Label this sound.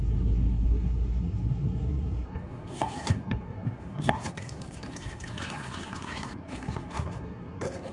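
blender jar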